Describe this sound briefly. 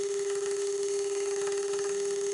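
AL960B mill-drill running with a slitting saw spinning in its spindle: a steady motor and gearbox whine.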